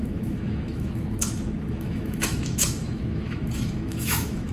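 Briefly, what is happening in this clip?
Close-up eating of snow crab legs: scattered wet clicks, smacks and small cracks as the meat is sucked and pulled from the shell and chewed, with a few sharper ticks.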